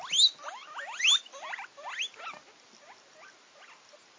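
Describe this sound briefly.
Guinea pigs wheeking.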